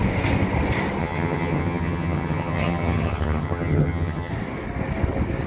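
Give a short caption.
A fairly steady low rumble of outdoor noise.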